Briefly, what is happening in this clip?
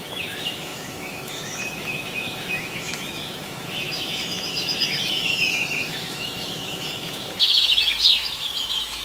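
Small songbirds singing and calling over and over, many short high phrases, several sliding downward, over a faint steady background hiss.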